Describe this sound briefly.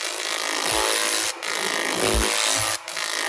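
300 W pulsed laser cleaner ablating paint off an alloy car wheel.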